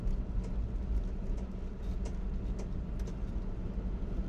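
Car driving on a paved road: steady low engine and tyre drone, with a few faint ticks now and then.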